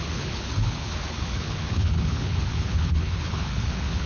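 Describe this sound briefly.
Steady rain falling on garden foliage and wet stone.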